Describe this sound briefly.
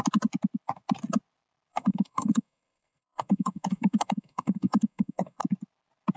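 Typing on a computer keyboard: quick runs of key clicks broken by a few short pauses.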